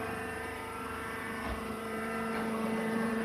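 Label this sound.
baler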